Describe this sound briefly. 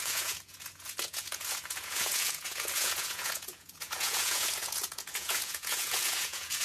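Strips of small plastic bags of diamond painting drills crinkling loudly as they are handled, unfolded and laid out, with a few brief pauses.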